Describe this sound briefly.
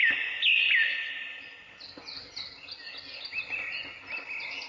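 Birds chirping and singing, many short calls overlapping, with a high buzzing trill at times.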